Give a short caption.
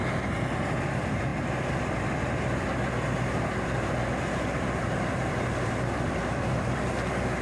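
Fortschritt E514 combine harvester working through winter barley: its diesel engine and threshing machinery running steadily under load.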